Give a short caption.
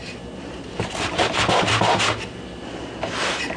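A wooden bench scraper cutting through floured bagel dough and scraping on a wooden butcher-block counter, in three runs of quick rasping strokes with short pauses between.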